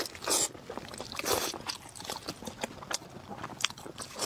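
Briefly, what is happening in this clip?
Close-miked eating: wet chewing and biting with frequent sharp clicks and small crunches, as sauce-glazed roast meat is torn apart by gloved hands and eaten.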